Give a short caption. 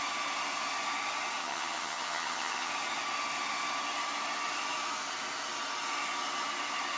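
Handheld hair dryer running steadily, blowing hot air: an even rush of air with a steady whine over it.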